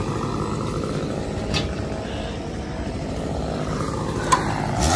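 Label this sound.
chainsaw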